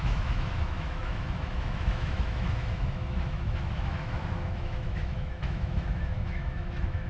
Stadtgarten, Köln - tree crickets, trains
tree crickets, lower pitched because temperature, a long freight train, among others.
(Tascam iXJ2 / iphone, Primo EM172)